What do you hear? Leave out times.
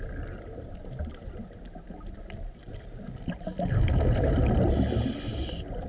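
Muffled underwater sound of scuba breathing through a regulator.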